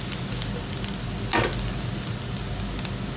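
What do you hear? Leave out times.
Chopped onion and garlic sizzling in a little oil in a nonstick frying pan, sautéing while a spatula stirs them, with a steady hiss and scattered small crackles.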